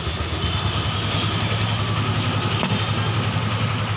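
A steady low mechanical hum, like a nearby engine or passing traffic, with one sharp click a little under three seconds in.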